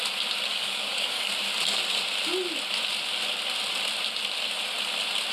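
Motorised building-brick roller coaster (Mould King 11012) running: its electric motors and plastic mechanism give a steady whirring rattle, with a few light clicks from the parts.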